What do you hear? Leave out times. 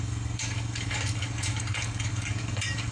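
A few scattered metallic clinks of a wrench on the rear axle nuts of a surrey bike as the wheel's bolts are loosened, over a steady low hum.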